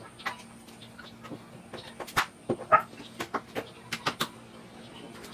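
Irregular light knocks and taps from a plywood wall cabinet being handled and pressed against the wall to set its position. There are about a dozen short knocks, the loudest a few seconds in.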